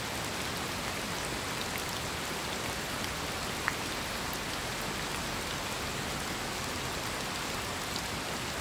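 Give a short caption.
Steady rain falling.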